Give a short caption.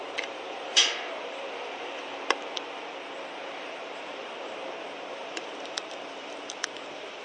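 Scattered sharp taps and clicks from a male red-winged blackbird pecking at peanuts in the shell and seed on a wooden board.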